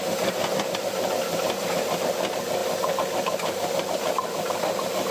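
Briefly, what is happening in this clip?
Electric slicing machine running with a steady motor hum, fresh turmeric rhizomes rattling and clicking against its blade as they are fed in and sliced.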